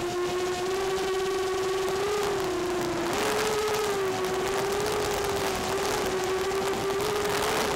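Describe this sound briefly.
Brushless motors and propellers of a 6-inch GEPRC Mark 4 FPV quadcopter, 2306.5 1777KV motors on a 4S battery, whining in flight.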